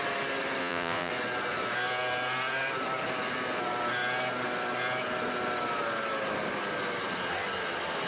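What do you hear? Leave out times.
100cc two-stroke racing kart engine heard onboard at speed, its pitch climbing as the kart accelerates and falling as it slows for corners.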